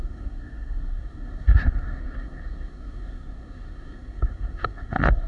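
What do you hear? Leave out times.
A cross-country mountain bike passes close by on a dirt forest track: a few sharp knocks and clatters.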